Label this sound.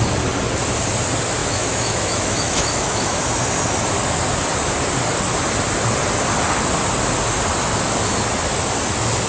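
ambient noise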